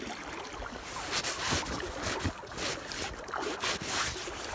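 Rustling and rubbing of clothing against the microphone, irregular from about a second in, over a low wash of river water around the boat.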